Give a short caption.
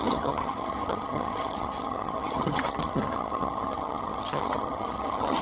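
Loose electrical wires rustling and clicking as they are picked through and handled, over a steady background hum.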